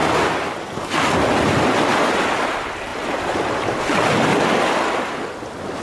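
Sea surf: waves washing in and drawing back, swelling and fading about three times.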